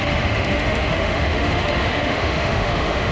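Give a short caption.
Boeing 747-8's four GEnx-2B turbofan engines running as the jumbo jet turns on the runway.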